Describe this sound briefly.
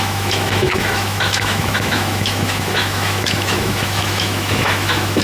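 Wooden escapement of a Wood Trick plywood pendulum wall clock ticking: the escape wheel and anchor give a steady run of sharp wooden ticks, some louder than others.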